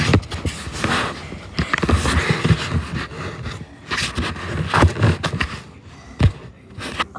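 Irregular rustling, scuffing and bumping close to the microphone, with scattered low thumps and a sharp knock about two-thirds of the way through.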